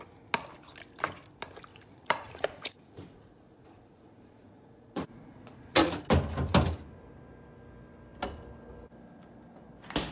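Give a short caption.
A spoon knocking and scraping against a stainless-steel bowl while chunks of beef are mixed with soy sauce.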